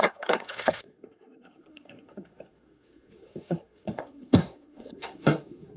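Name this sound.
radial arm saw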